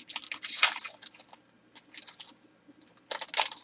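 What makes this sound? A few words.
card pack wrapper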